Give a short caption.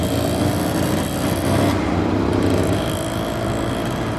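Several motorcycles pulling away together, among them a Honda MVX250F two-stroke triple, their engines running with the pitch rising and falling as they ride off.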